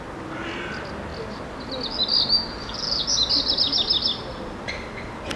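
Unidentified songbird singing two quick runs of rapid, high-pitched notes, the second run longer, beginning about one and a half seconds in.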